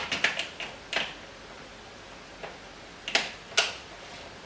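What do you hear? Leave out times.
Small clicks and taps of a camera body being fitted and locked onto the head of a camera slider.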